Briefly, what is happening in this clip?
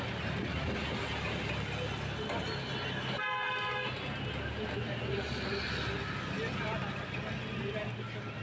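Steady road and engine noise of a moving vehicle heard from inside it, with a low engine hum.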